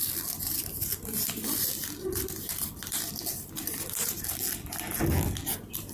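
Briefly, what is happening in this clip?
A sheet of origami paper being folded and creased by hand.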